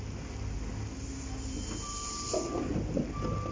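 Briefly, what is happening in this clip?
Volvo wheeled excavator's diesel engine running steadily.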